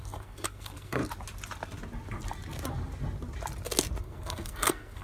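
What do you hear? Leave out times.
Golden retriever crunching and chewing a dried, puffed pig-snout dog treat.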